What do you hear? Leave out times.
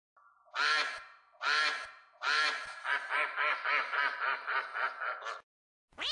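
A string of animal calls from several clips.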